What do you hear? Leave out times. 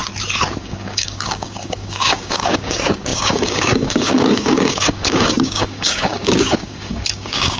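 Close-miked biting and chewing of chunks of white ice: a dense, continuous run of crisp crunches and crackles as the ice is bitten off and ground between the teeth.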